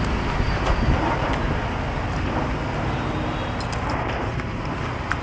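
Steady low rumble of street traffic, with a few light clinks of a spoon and chopsticks against the ceramic soup bowl.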